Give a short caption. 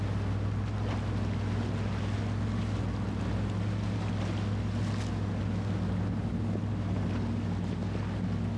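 Container ship's diesel engine droning steadily as it passes close, a low even hum, with water washing along the hull and wind buffeting the microphone.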